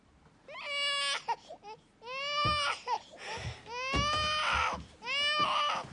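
Four long, high-pitched crying wails like a baby's cry, each rising and then falling in pitch, after a brief quiet start.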